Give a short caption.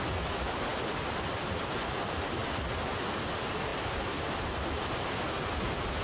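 Glacier-fed river flowing: a steady, unbroken rush of water.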